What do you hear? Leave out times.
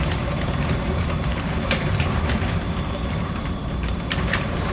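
Battery-powered LEGO train running on plastic LEGO track.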